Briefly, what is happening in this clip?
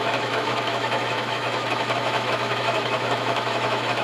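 Milling machine spindle running steadily with a low hum while a center drill works into a metal plate.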